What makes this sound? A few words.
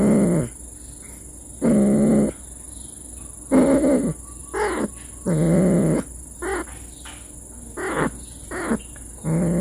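cat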